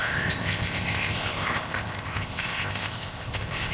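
Phone microphone being handled and moved about: rustling with scattered clicks and knocks over a low rumble, and short high chirps about once a second.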